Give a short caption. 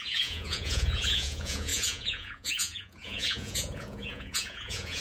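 A flock of budgerigars chirping and chattering continuously, many birds calling over one another in a dense stream of short, sharp calls.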